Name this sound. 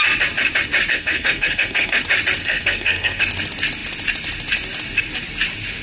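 model locomotive sound decoder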